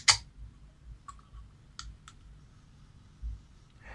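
Aluminium can of Hell Strong Cola energy drink being opened and handled: two sharp clicks of the pull-tab just after the start, the second the loudest, then a few faint ticks as the can is lifted.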